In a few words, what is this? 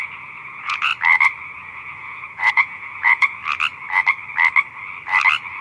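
frog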